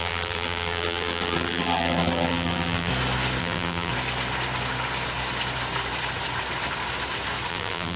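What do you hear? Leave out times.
Beef slices sizzling and simmering in a pan of sauce, with a steady crackle.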